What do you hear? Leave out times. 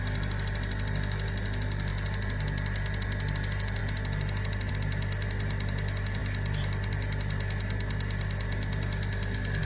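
Steady low electrical hum with a faint high buzz and a slow, regular pulse, from a home-made linear accelerator's running equipment: its vacuum pump, salvaged from an old air conditioner, and its high-voltage supply fed from a bug-zapper transformer.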